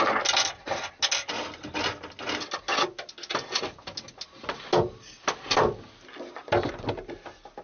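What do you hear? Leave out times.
Carbon fiber wing parts and their mounting hardware being handled and set against each other on a wooden tabletop: a run of clicks, knocks and rustling.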